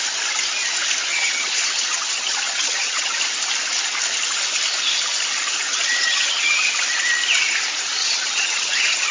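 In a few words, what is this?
stream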